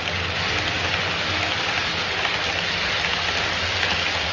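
00 scale model trains running past close by: a steady, crackly rattle of small metal wheels on the track, peppered with faint clicks, over a low steady hum.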